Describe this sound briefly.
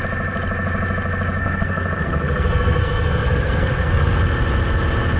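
CNC mill-turn lathe (DN Solutions PUMA SMX3100ST) turning a cast iron brake rotor.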